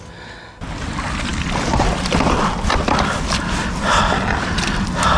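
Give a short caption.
Rope-hauling on a muddy canal bank: a magnet and its rusty catch dragged up through wet mud on a rope, with rustling and squelching and a few sharp knocks.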